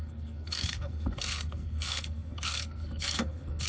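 A 1/2-inch ratchet with an oil filter socket clicks in short rasps on each back-swing, about seven strokes evenly spaced roughly every half to two-thirds of a second, as an over-tightened oil filter is unscrewed and comes loose.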